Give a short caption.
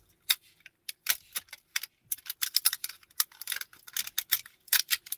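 A plastic toy train caboose cracking and crunching under high-heeled sandals on concrete, its pieces snapping and grinding against the pavement. Irregular runs of sharp cracks and clicks come on and off throughout, with a few loud snaps.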